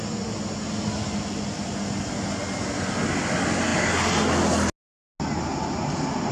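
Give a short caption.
Engine noise of a passing motor vehicle: a steady low hum under a broad rushing sound that swells to a peak, cuts off abruptly for a moment.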